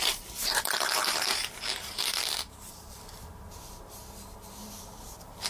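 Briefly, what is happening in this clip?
Aerosol can of Vallejo Surface Primer being shaken, its mixing ball rattling and clicking inside in several short bouts.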